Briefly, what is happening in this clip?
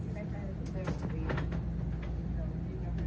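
Steady low hum with faint, indistinct voices and scattered clicks and knocks.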